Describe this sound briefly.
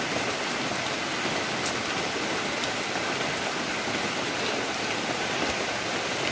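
Steady rain falling on the broad leaves of banana plants: an even, unbroken hiss of drops.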